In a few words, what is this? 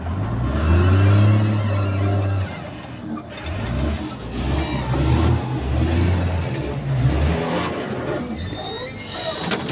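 vehicle engine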